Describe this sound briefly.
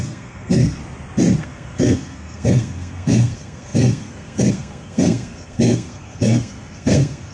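Kapalabhati breathing.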